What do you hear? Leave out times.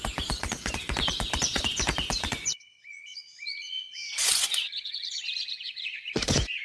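Birds chirping and twittering.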